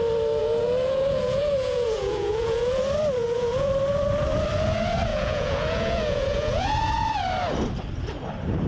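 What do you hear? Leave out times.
FPV quadcopter's brushless motors and Ummagawd Remix propellers whining, heard from on board, the pitch wavering with throttle.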